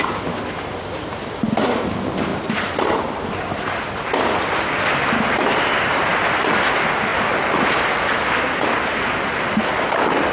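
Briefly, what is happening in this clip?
Tennis rally on a clay court.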